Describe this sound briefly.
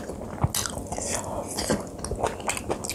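Close-miked chewing of kimchi fried rice, soft and wet, with many short clicks and smacks.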